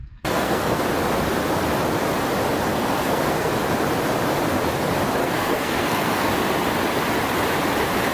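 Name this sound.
water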